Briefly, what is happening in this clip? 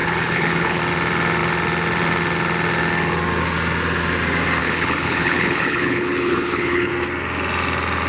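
Kubota V1505 four-cylinder diesel engine running on a test stand.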